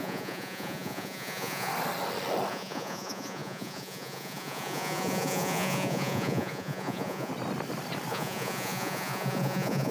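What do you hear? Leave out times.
Go-kart engines running around a track. Their pitch rises and falls over and over as the karts speed up out of corners, ease off and pass by.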